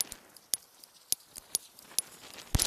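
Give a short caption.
Air rifle with a moderator fired shot after shot, its action cycled between shots.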